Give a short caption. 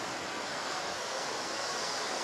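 Ocean surf breaking and washing up a sandy beach, a steady rushing noise.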